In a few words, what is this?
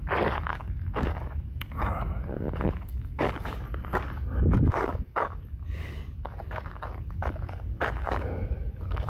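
footsteps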